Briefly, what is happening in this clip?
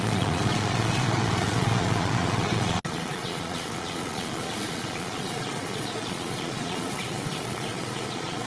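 Outdoor background noise.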